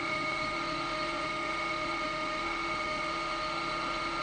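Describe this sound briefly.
Steady drone of a helicopter's turbine and gearbox, several constant whining tones over an even rumble.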